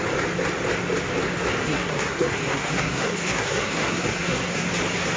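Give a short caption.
Wood crusher and its conveyors running: a loud, steady machine noise with a constant low hum.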